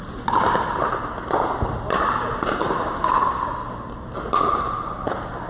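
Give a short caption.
Pickleball paddles striking a plastic ball during a doubles rally: a series of sharp pops at uneven spacing, ringing briefly in a large indoor court hall.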